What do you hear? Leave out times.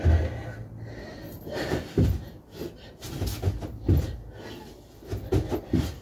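A man panting and gasping hard from the exertion of a long burpee set, with irregular dull thumps as his feet and hands land on the floor mat.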